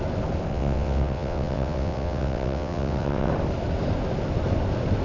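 Honda Forza 350 scooter's single-cylinder engine cruising at steady speed, a continuous drone blended with wind and road noise.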